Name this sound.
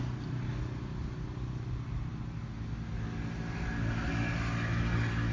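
engine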